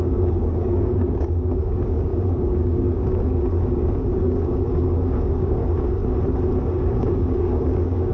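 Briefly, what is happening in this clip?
Steady, loud rumble of wind buffeting and road noise on a bike-mounted action camera's microphone while riding a road bicycle at speed, unchanging throughout, with a few faint ticks.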